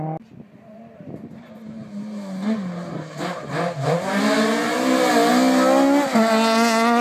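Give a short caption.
Rally cars driven flat out: engines revving high and dropping in steps through gear changes as each car comes up and passes. Three such runs are joined.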